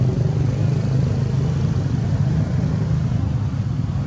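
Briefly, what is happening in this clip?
A steady low hum of a motor vehicle engine running, with no sharp events.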